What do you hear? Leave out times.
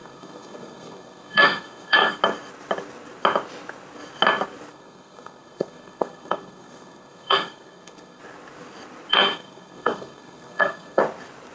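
Wooden rolling pin rolling out dough on a granite countertop: irregular sharp knocks and clacks as the pin is set down and strikes the stone, a few of them much louder than the rest.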